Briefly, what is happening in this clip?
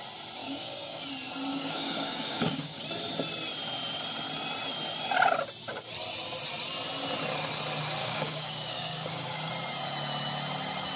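Makita cordless drill running steadily as it bores screw holes through a wooden table-saw insert plate, its motor whining high.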